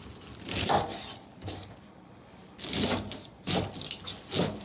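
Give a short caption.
Kitchen sounds.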